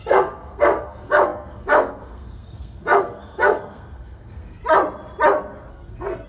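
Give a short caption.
A dog barking repeatedly.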